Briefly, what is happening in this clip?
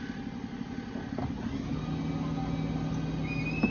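DAF refuse truck with an NTM split body running its hydraulic rear bin lift to raise and tip a wheelie bin.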